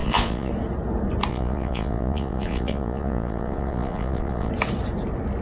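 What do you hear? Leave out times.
Scattered sharp clicks and taps from a small plastic jar being handled and its screw lid twisted.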